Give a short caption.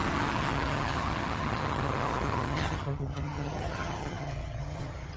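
Road traffic on a residential street.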